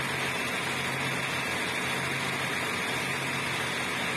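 Heavy diesel engine running steadily at idle, a constant low hum that does not change in pitch.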